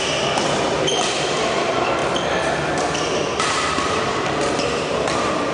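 Badminton hall during a training drill: a steady din of players' activity on the court, with short high squeaks and voices echoing in the large hall.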